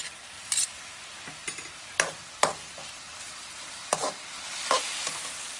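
Meat sizzling in a steel wok while a metal ladle stirs it, the ladle knocking and scraping against the pan about five times.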